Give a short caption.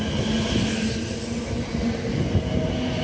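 Electric NS Sprinter train pulling away from the platform.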